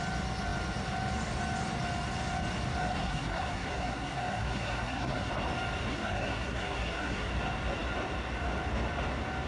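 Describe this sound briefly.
Kotoden Nagao Line electric train at a station, giving a steady electrical whine.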